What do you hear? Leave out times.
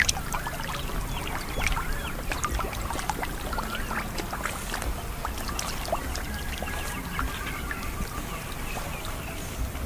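Fish wriggling and splashing in a shallow muddy puddle: many small irregular clicks and splashes, mixed with short chirping animal calls and a low steady rumble underneath.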